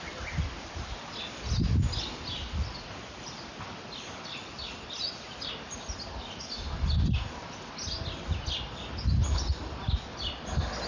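Small birds chirping with many short, high, quick notes in an irregular scatter. A few low thuds on the microphone, about 1.5 s in, near the middle and again a couple of seconds later, are the loudest sounds.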